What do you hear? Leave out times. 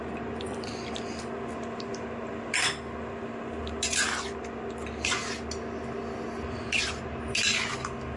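Steel ladle clinking and scraping against a stainless steel pan and bowl as thick curry is stirred and ladled out.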